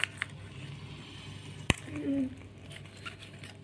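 Toy packaging being handled and opened: soft rustling with a few small clicks, and one sharp snap about two seconds in.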